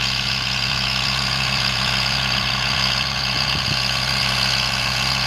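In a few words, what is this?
tractor engine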